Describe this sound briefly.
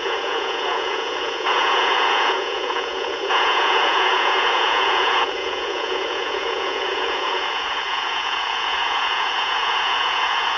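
Ham radio receiver hiss on the ISS downlink near 437.79 MHz: steady static that abruptly gets louder and softer several times.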